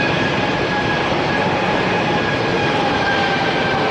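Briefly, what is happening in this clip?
Jet airliner engines running, a steady loud rush with a high whine on top that slowly drops a little in pitch.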